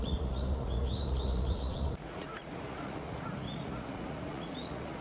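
Small birds calling: a quick run of high, short chirps for about two seconds, then a few scattered fainter chirps. Underneath is a low rumble that cuts off suddenly a little past halfway.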